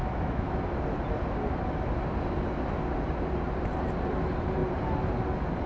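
Steady rumbling background noise on the open deck of a cruise ship under way, with a faint steady hum running through it.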